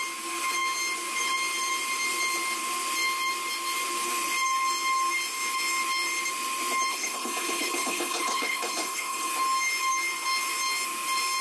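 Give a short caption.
CNC router spindle running with a steady high whine while the bit cuts into wood.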